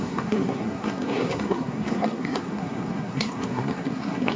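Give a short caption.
A person chewing a big mouthful of bacon cheeseburger with the mouth closed: many small mouth clicks and smacks over a faint steady hum.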